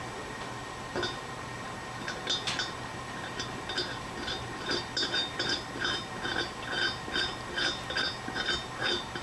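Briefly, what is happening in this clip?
Small steel parts clicking and clinking as bolts and nuts are threaded by hand into a cast-iron bracket.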